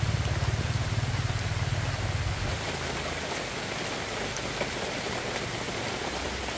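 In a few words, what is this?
engine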